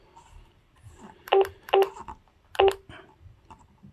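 Key beeps from a Wurui D300 DMR mobile radio as its menu buttons are pressed: three short beeps, two close together about a second in and a third about a second later, each with a soft button click, then a few faint clicks near the end.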